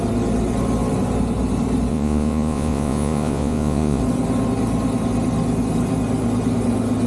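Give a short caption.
Fendt tractor's diesel engine running steadily under load as it pulls a loaded lime spreader at spreading speed, a constant low hum.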